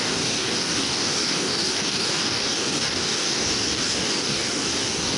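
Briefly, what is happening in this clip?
Floodwater released through the open gates of a dam spillway, rushing down the concrete chute: a loud, steady rush of water.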